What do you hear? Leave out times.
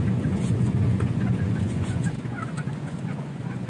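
Kitchen knife slicing rounds off a fresh cucumber by hand.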